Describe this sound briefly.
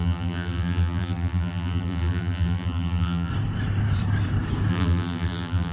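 Boat engine running steadily at idle with a low hum.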